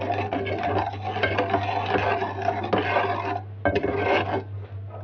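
A steel spoon stirring milk in an aluminium pot, scraping against the metal in a continuous rough rasp with small clicks, with two short breaks in the second half.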